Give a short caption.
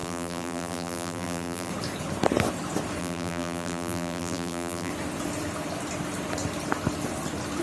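Water from a small decorative tabletop fountain falling steadily into a shallow metal tray of water, with a faint steady hum underneath.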